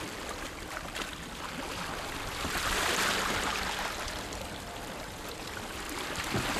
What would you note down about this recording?
Sound of the waves, Very hot weather, Small port, Pat tide dock, Zoom H6 XY +Rode NT4